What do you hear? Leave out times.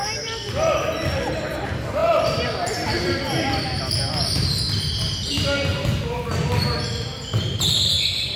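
A basketball bouncing on a hardwood gym floor during play, with players' voices and shouts echoing in a large hall.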